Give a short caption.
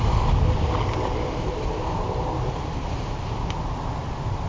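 Wind buffeting the microphone in a steady low rumble, with brief faint fragments of distant voices now and then.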